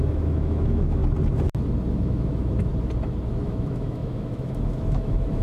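Car running along the road, heard from inside the cabin: a steady low engine and tyre rumble. The sound breaks off for an instant a little under two seconds in.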